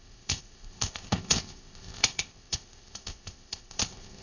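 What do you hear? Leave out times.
Two Beyblade Burst tops spinning in a plastic stadium, clacking against each other in many sharp, irregular clicks.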